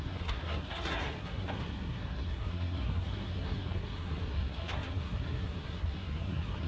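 Car cabin noise while driving in heavy rain: a steady low engine and road drone under a hiss of rain, with a few short sharp noises about half a second in and again about four and a half seconds in.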